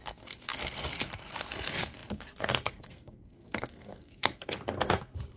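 Wrapping crinkling and rustling as a piece of jewelry is unwrapped by hand, dense for the first few seconds, then thinning to a few sharp clicks and rustles.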